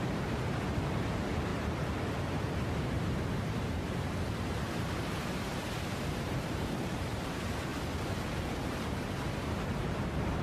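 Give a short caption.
Blue Origin New Shepard's BE-3 hydrogen-oxygen rocket engine at liftoff: a loud, steady rumble as the rocket clears the tower.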